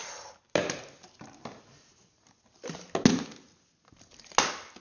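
Plastic water bottles knocking down onto a hard surface three times, with the crinkle of the thin plastic as they are handled between the knocks.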